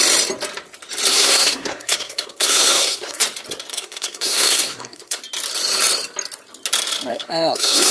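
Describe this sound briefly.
Hand-operated 3-ton chain block being hauled.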